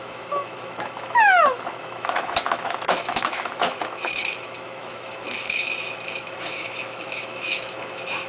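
A baby's short, high squeal falling sharply in pitch, followed by the plastic toys of an exersaucer clacking in a quick string of clicks, then rattling and jingling in several bursts as she bats at them.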